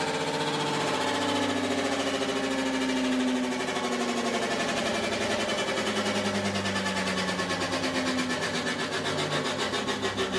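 LG front-loading washing machine running with its shipping bolts still in, the drum's motion shaking the cabinet into a loud mechanical drone and rattle. With the bolts in place the drum cannot move on its suspension, so the vibration passes straight into the machine's body. A rhythmic beating grows stronger near the end.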